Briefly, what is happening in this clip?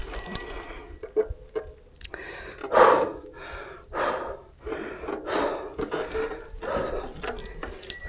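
A mountain biker breathing hard after a steep climb: panting, with several long sighing exhales that fall in pitch. Scattered knocks and rattles come in between.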